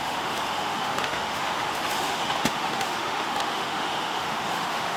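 Steady rushing of river water, with a few scattered faint clicks.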